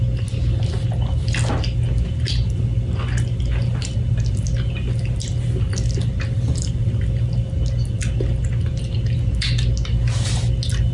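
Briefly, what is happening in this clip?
A person chewing soft food close to the microphone, with wet mouth sounds and scattered small clicks, over a steady low hum.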